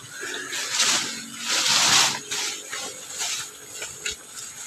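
Footsteps swishing through tall grass and leafy weeds, an uneven run of rustling steps, the loudest about two seconds in.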